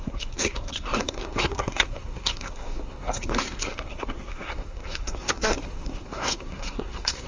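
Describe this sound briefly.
Close-miked eating: a person chewing and biting food, with irregular sharp mouth clicks throughout.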